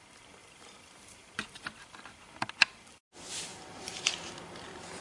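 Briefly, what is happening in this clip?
A buttered paper towel rubbed around the inside of a baking pan, in several loud rustling bursts. Before that, a spatula folds thick chocolate batter in a glass bowl, faintly.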